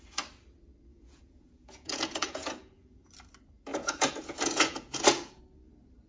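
Plastic clicks and clatter from the Panasonic SA-PM29's top-loading cassette deck being opened and a tape handled in it: three clusters of clicks, the sharpest about five seconds in.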